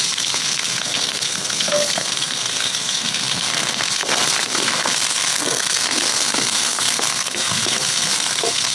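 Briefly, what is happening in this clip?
Sliced onions sizzling loudly in a pan of hot oil, stirred with a wooden spoon.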